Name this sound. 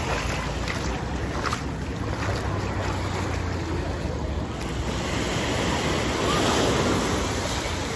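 ocean waves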